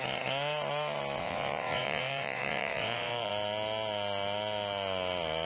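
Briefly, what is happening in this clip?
Two-stroke chainsaw cutting into the base of a sonokeling (Indonesian rosewood) trunk. The engine's pitch sags deeply several times as the chain bites and picks back up between.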